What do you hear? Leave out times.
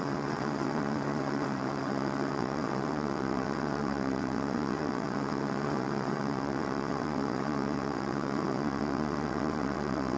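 Van's RV-7A's piston engine and propeller running at cruise, heard from inside the cockpit as a steady drone.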